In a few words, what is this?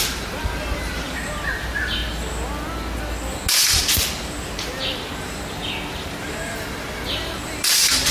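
air rifle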